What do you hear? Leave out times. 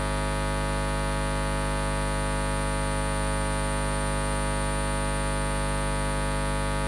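Steady electrical mains hum with hiss, an unchanging buzz of many tones.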